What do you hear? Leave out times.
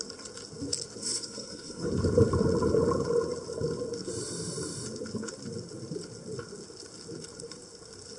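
Scuba diver breathing through a regulator underwater. Each breath is a short high hiss of inhalation.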